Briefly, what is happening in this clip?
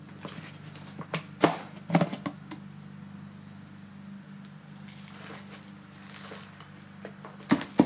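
Sharp plastic clicks and knocks as a vacuum cleaner's dust canister and filter are handled and knocked over a sack to empty out the dust.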